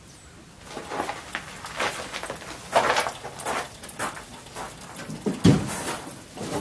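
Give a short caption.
Irregular handling noises.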